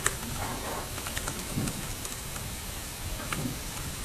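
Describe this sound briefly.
Typing on a computer keyboard: light, irregular key clicks over a steady background hiss.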